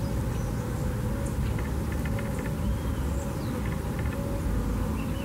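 Steady low outdoor rumble with faint, scattered high chirps and ticks throughout.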